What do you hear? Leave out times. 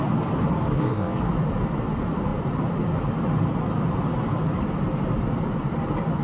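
Steady road and engine noise of a truck driving at highway speed.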